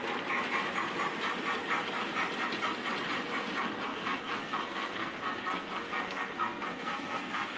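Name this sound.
steam locomotive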